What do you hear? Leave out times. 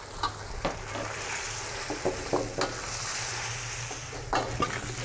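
Chicken pieces and green peas in red chilli sauce sizzling in a steel wok while a metal wok spatula stirs and scrapes through them, with a few sharp clacks of the spatula against the wok.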